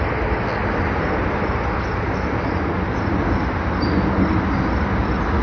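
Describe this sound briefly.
Approaching EXO commuter train of Bombardier multilevel coaches, pushed by a GMD F59PHi diesel locomotive at the rear, heard as a steady low rumble while it is still some way down the line.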